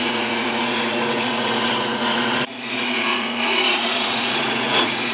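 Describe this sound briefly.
A wood lathe runs with a steady motor hum while a hand-held gouge cuts into a spinning white oak block, making a continuous rough hiss of shavings tearing off. The cutting noise dips out briefly a few times.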